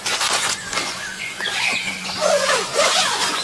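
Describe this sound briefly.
Soft rustling and light knocks of a foam play mat being smoothed out, knelt on and walked on barefoot, with a bird calling in the background.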